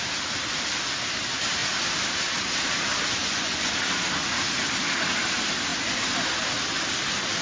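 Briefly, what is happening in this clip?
Vegetable processing line running: conveyor drive motors and water in the washing equipment make a steady rushing hiss.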